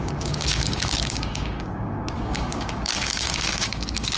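Foil wrapper of a hockey card pack being crinkled and torn open by hand: a run of crackles, with louder clusters about three seconds in and again near the end.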